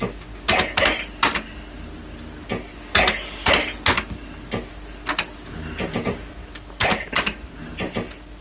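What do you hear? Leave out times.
QPS Yabba Dabba Dough fruit machine being played spin after spin: its mechanical reels spin and click to a stop in a scattered run of sharp clicks and clunks.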